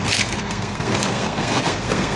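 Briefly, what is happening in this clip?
Rustling and crinkling of white tulle wrapping being handled and folded around a rose bouquet, with a few sharp crackles over a faint steady hum.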